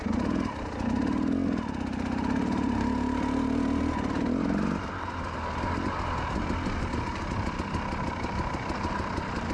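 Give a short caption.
Enduro motorcycle engine heard from on board while riding a rough trail.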